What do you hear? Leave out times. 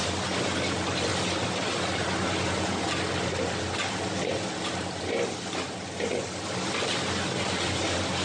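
Stir-frying flat rice noodles in a wok over a high gas flame: a steady rush of the burner and sizzling, with a metal wok spatula scraping and clanking against the wok now and then.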